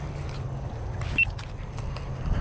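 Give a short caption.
Wind rumbling on the microphone over open-air ambience while a baitcasting reel is cranked in.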